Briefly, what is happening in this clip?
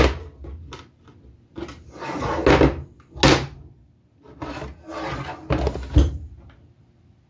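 Irregular knocks, thuds and rustling from things being handled, with a handful of sharper clicks standing out.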